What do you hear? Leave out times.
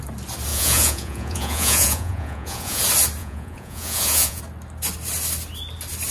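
Straw broom sweeping loose potting soil across wooden deck boards.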